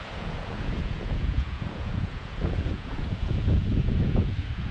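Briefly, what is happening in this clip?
Wind gusting across the microphone, an uneven low rumble that rises and falls.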